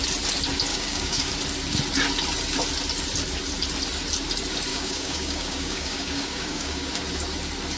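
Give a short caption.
Cornflour-coated potato sticks deep-frying in hot oil in an aluminium kadhai.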